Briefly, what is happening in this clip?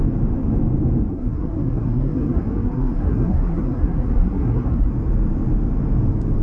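A 2016 Aston Martin Vantage GTS's V8 engine running at a steady cruise, heard from inside the cabin, mixed with tyre and road noise.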